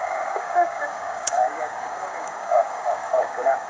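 Single-sideband voice coming from an HF transceiver's speaker on the 40 m band: a distant station talking faintly over steady band hiss, with a laugh about a second in. The voice sounds thin and narrow, cut down by the receiver's filter.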